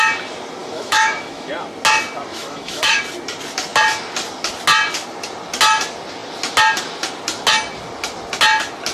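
Hand hammer striking red-hot steel bar stock in a bottom swage on an anvil, with a steady rhythm of about one heavy blow a second, each ringing briefly. Lighter taps come between the blows in the second half.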